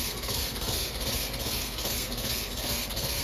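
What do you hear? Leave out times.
Home-built compressed-air engine running on shop air.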